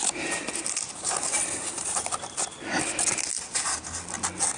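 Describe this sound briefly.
Scissors snipping through a cardboard template: several runs of short, sharp cuts with pauses between them.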